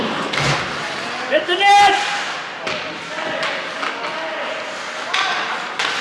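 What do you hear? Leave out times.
Ice hockey play: a run of sharp knocks and bangs against the rink boards and glass, with stick clacks, over the scrape of skates.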